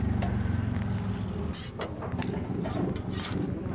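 A motor vehicle engine rumbling, loudest and pulsing at the start and fading after about two seconds, with scattered sharp clicks and taps over it.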